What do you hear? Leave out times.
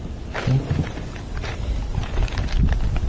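Scattered clicks and rustles of nylon zip ties being handled and pulled from their plastic bag.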